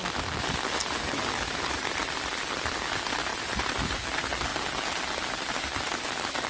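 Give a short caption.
Steady rain falling, with many small close drop hits.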